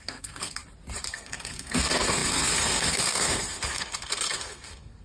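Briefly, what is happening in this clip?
Clear plastic wrapping crinkling and rustling as a cardboard shoebox is handled and slid out of it. Scattered light taps and rustles come first.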